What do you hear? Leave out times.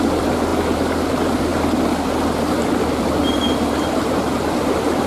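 A shallow rocky stream flowing over and between boulders.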